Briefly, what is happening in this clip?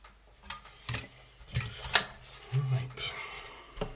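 Irregular light clicks and taps of small metal kit panels, bolts and a small screwdriver being handled and worked together by hand.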